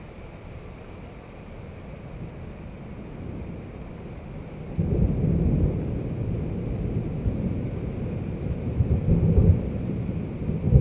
Thunder and rain in Sao Paulo.
Recorded from the window of the flat, close to Parque Aclimaçao.
São Paulo - SP, Brazil, March 2018